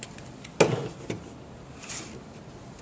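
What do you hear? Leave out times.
Handling of a paper model, tape and small tools on a tabletop.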